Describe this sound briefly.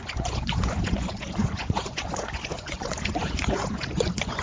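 Kayak paddle dipping and dripping, with water splashing and trickling close by in a dense, continuous patter and a low rumble underneath.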